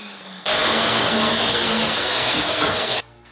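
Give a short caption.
Festool dust extractor sucking through a hose on a drilling jig while a Festool cordless drill bores into MDF board.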